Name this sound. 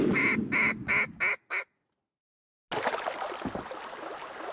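duck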